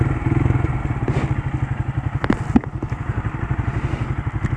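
Motorcycle engine running while riding, a steady low throb that eases slightly after the start. Two sharp clicks come about two and a half seconds in.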